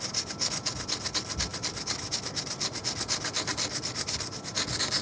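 A small oiled sharpening stone rubbed by hand in quick short strokes along the cutting tip of a lathe boring bar, honing its edge and nose radius sharp again. It makes a steady scratchy rubbing, several strokes a second.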